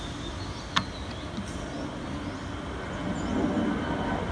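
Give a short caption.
Distant jet rumble of an Airbus A320-216 with its CFM56 engines, climbing out after take-off.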